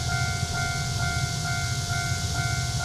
新中北路249巷18號, Zhongli Dist., Taoyuan City - Railway level crossing
Railway level crossing, Next to the tracks, Cicada cry, Traffic sound, The train runs through
Zoom H6 +Rode NT4